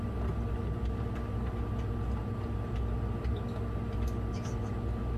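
Eggs in a cardboard egg flat handled by hand, their shells clicking lightly against each other and the tray in a scatter of faint, irregular ticks over a low steady hum.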